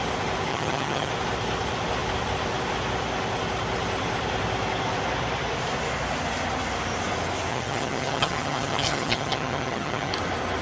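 Steady hiss of compressed air leaking at the chuck of a glad-hands air hose as it is pressed onto a truck tire's valve stem, over a steady low rumble.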